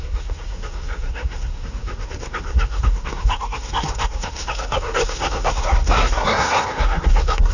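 Dog panting close to the microphone in rapid, steady breaths, with one louder breath about five and a half seconds in.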